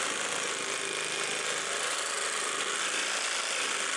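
Reciprocating saw fitted with an 18-teeth-per-inch blade cutting through black ABS plastic drain pipe, running steadily at full speed through the cut.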